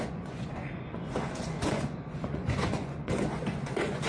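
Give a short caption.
Scissors cutting the packing tape on a cardboard box.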